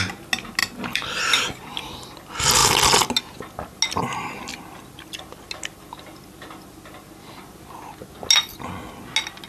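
Metal spoon clinking against a glass bowl of bone soup, with a loud slurp of the broth about two and a half seconds in and a couple more sharp clinks near the end.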